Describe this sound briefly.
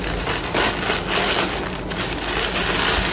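A plastic courier bag crinkling and rustling as it is handled and pulled open: a dense run of crackles.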